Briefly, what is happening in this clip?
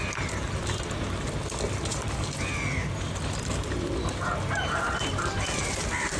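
House crows giving short, harsh caws now and then while feeding in a flock, with a few sharp ticks.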